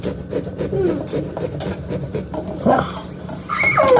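Small serrated pumpkin-carving saw rasping through a pumpkin's shell in quick repeated strokes. Near the end comes a high whining cry that falls in pitch.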